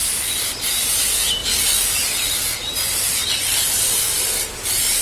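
Aerosol can of gloss lacquer spraying with a steady hiss, held down in long bursts with a few brief breaks.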